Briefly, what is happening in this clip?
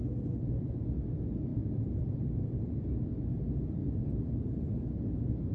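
Steady low cabin drone of a jet airliner in flight, engines and rushing airflow heard from inside the cabin during the descent toward landing.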